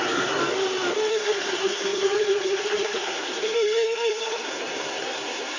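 High-powered countertop blender running on high, churning a thick banana-and-oat pancake batter. Its motor pitch drops just at the start as the load takes hold, then creeps back up and holds steady.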